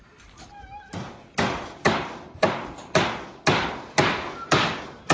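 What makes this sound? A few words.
hammer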